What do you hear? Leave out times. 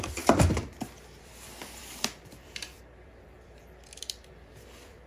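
Cardboard boxes and plastic air-cushion packing being handled: scattered rustles, taps and scrapes.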